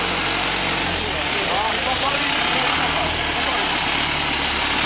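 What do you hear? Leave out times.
Old farm tractor's engine running steadily with a low rumble while the tractor is driven slowly.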